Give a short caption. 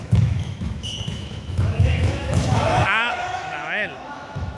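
Running footsteps thudding on a sports-hall court floor, with short shouts from players echoing in the hall.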